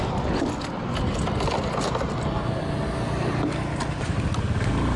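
Motorbike running, a steady low rumble with a few sharp clicks and rattles over it.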